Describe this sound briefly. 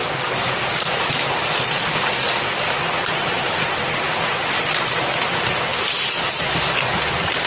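Insects calling: a steady high-pitched buzz with a pulsing trill that comes and goes, and a few short sharp clicks or rustles scattered through.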